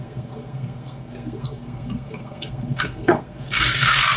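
Soft chewing with faint mouth clicks. About three and a half seconds in, a loud crackling rustle starts as hands handle fried chicken and a biscuit on a paper-lined tray.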